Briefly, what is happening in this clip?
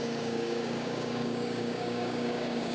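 Briggs & Stratton engine of a walk-behind rotary lawn mower running at a steady speed while mowing.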